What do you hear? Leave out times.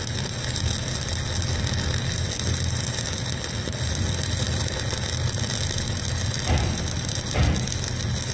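Stick-welding arc from a 1/8-inch Lincoln Excalibur 7018 electrode running an overhead fillet weld on a stiffener plate. It burns steadily as a continuous crackling hiss, over a steady low hum.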